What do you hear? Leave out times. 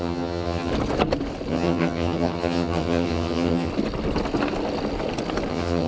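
Mountain bike riding downhill over a rough, rocky, dusty trail: a continuous rattle and crunch of tyres on loose stone, with frequent knocks from the bike.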